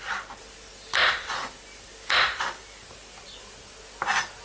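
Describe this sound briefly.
Kitchen knife chopping red bell pepper on a wooden cutting board.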